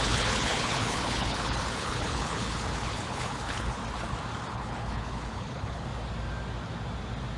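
Road traffic: a steady rumble with tyre hiss, easing off about halfway through.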